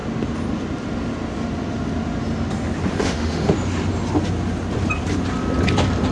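Inside a MAZ 203 low-floor city bus: the engine drones steadily while the body and fittings rattle and knock. A faint steady whine joins in about five and a half seconds in.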